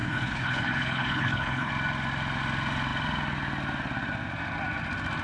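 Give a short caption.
Two-wheel walking tractor's single-cylinder diesel engine running steadily under load as it hauls a trailer piled with rice sacks through mud and up a bank.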